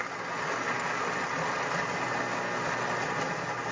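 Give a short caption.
Self-serve soda fountain dispensing into a foam cup.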